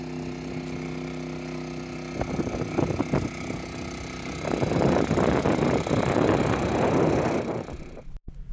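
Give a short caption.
GenMax GM3300i inverter generator's 145cc four-stroke engine running steadily under about an 1800-watt load.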